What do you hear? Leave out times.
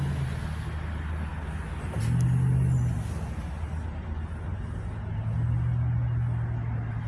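SEPTA Silverliner IV electric commuter train moving off along the track: a loud low hum that holds steady notes, swelling and shifting pitch a few times, over a rumble.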